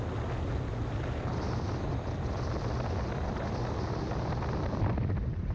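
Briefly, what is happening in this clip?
A car driving at highway speed: a steady deep rumble of wind and tyre noise on a camera mounted on the car.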